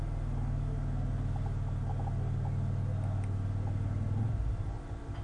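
A steady low rumble that eases off about four and a half seconds in.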